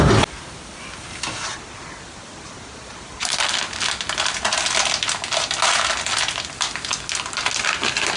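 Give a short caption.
Items and packaging being handled and wiped inside a cabinet: intermittent rustling and crinkling.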